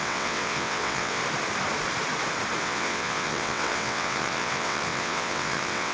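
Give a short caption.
Fast-flowing mountain creek rushing steadily and evenly.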